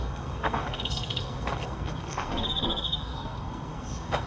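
A bird calling in short, high, rapid trills, three times, over outdoor mangrove background noise with scattered faint clicks.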